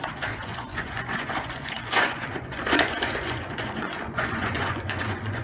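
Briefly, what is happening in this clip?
Crinkly plastic snack wrapper being torn open and handled: a dense run of crackles and rustles.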